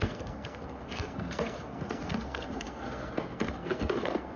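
Retail packaging being opened by hand: a cardboard box and a clear plastic display case slid apart, giving scattered light clicks, taps and rustles.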